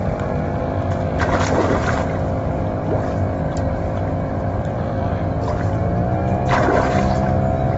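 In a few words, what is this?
engine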